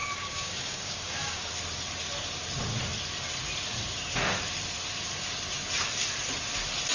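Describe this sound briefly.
Steady sizzle of a frying pan on a gas hob.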